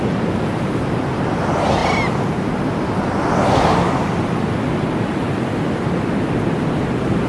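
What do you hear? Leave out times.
Sea waves breaking on a beach.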